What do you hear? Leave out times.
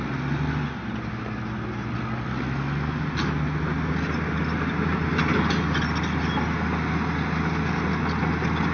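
Diesel dump truck engine running steadily.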